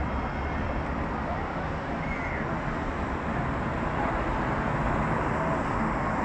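Steady hubbub of a large outdoor crowd, with a few faint short calls rising above it.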